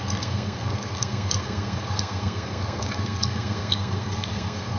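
Breaded chicken nuggets deep-frying in hot oil: a steady frying sizzle with scattered small crackles and pops, over a low steady hum.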